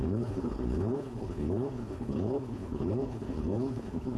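Kawasaki ZX25R's 250 cc inline-four blipped about six times in quick succession through an Akrapovic slip-on exhaust while standing, each rev rising and falling, then settling back to idle near the end. The note is tame, "adem" (calm).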